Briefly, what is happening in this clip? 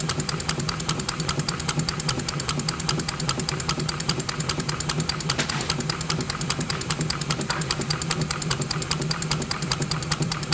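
Scratch-built model Armstrong hydraulic pumping engine running on compressed air, starting suddenly with rapid, even exhaust beats and mechanical clatter.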